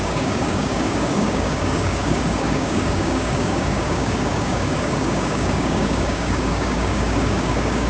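A stream rushing steadily, a continuous even wash of running water.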